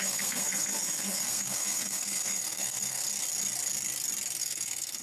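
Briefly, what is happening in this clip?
Bicycle hub freewheel ratchet clicking as a spun wheel coasts.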